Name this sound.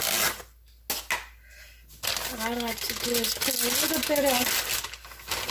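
plastic bag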